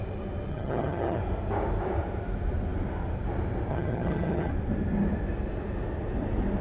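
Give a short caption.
SMRT Circle Line C830 metro train running, heard from inside the car: a steady rumble of wheels on track.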